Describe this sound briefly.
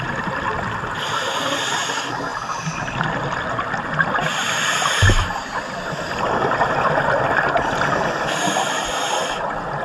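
Scuba diver breathing through a regulator underwater.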